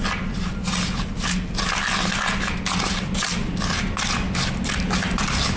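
A spoon stirring and scraping dry baking soda and detergent powder around a plastic tray: a quick, uneven run of short gritty scraping strokes, about three to four a second.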